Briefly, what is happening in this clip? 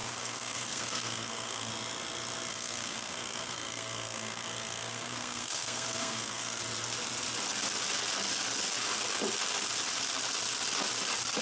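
Upright vacuum cleaner running over heavily littered carpet: a steady motor hum and rushing air that grows louder and softer as it is pushed back and forth, with scattered sharp clicks and rattles of debris being sucked up.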